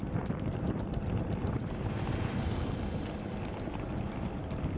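Toyota Hilux 4x4 driving over a rough off-road track: a steady low engine drone with frequent small knocks and rattles throughout.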